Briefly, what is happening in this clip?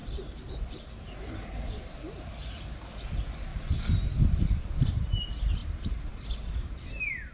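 Small birds chirping and calling here and there.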